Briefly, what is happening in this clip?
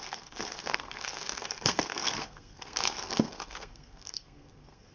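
Plastic courier mailer bag crinkling as it is handled.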